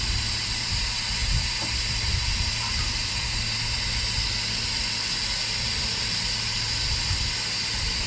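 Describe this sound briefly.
Steady, loud hiss of rushing air that starts suddenly and holds without a break.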